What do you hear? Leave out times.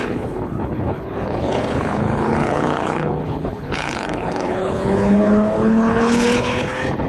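A car engine revving hard in long pulls.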